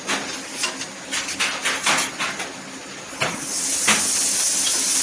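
Metal spoon scraping and clicking irregularly against a frying pan as a butter-and-flour mixture is stirred on a gas stove. About three and a half seconds in, a steady high hiss sets in and continues.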